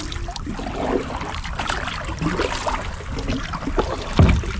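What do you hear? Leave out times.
Kayak paddling.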